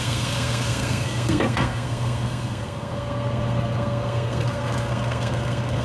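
Glass pot lid set down onto a stainless steel pan with a short clatter about one and a half seconds in, over a steady low hum.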